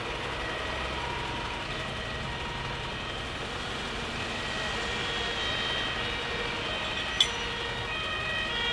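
Steady low rumble of idling emergency vehicles and traffic. From about five and a half seconds in, an emergency vehicle's two-tone siren joins, alternating between two pitches and growing louder toward the end. A short sharp click comes near seven and a half seconds in.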